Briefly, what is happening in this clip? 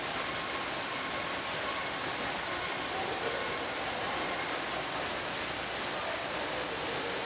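Steady rushing noise of falling water, even and unbroken, with a few faint thin tones drifting over it.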